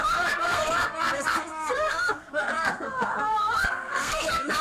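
People laughing loudly and at a high pitch, in a continuous run of laughter.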